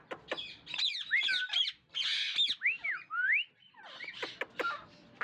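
Indian ringneck parakeets in a flock calling: a quick run of shrill chirps, a harsh screech about two seconds in, then a few whistled notes that glide up and down, and short sharp calls near the end.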